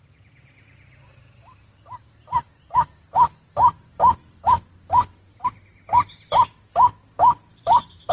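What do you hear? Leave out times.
A white-breasted waterhen's call played back as a lure.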